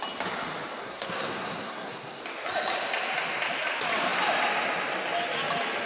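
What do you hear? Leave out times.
Indoor sports hall sound: voices of people talking in the badminton hall.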